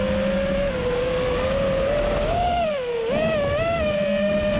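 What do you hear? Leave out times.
6S FPV quadcopter's brushless motors whining through T-Motor propellers.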